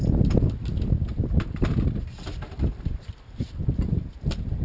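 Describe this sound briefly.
Wind buffeting the camera microphone in gusts.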